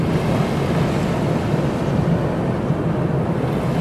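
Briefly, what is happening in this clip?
Wind buffeting the microphone and small waves lapping on a gravel shore, over a constant low rumble.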